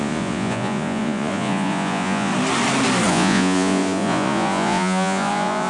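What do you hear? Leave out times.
Two VW Beetles' air-cooled flat-four engines at full throttle in a drag race.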